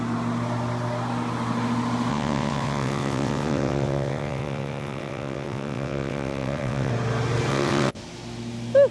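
A small petrol engine running steadily at constant speed, swelling and fading slightly, then dropping away suddenly a little after seven and a half seconds in.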